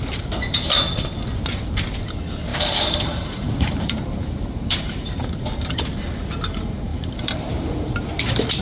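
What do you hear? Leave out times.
Irregular metallic clinks and taps as a construction worker handles steel tools and hardware, over a steady low rumble of site noise.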